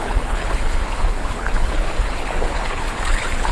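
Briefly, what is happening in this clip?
Steady seaside ambience.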